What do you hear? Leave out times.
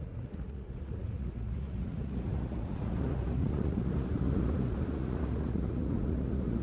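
Wind rushing over the microphone of a camera mounted on a hang glider in flight.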